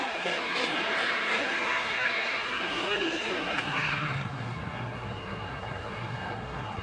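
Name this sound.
subway train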